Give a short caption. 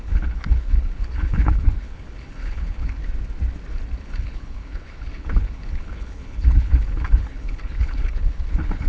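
Mountain bike rolling fast over a rocky dirt trail: wind rumbling on the helmet camera's microphone, with frequent rattles and knocks from the bike as it goes over stones.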